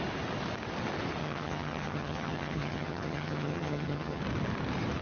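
Strong tropical-storm wind buffeting the microphone, with rain and the rush of breaking surf beneath it.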